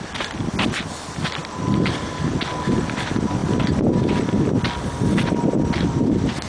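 Footsteps of a person walking at a steady pace on a sandy dirt road strewn with pine needles.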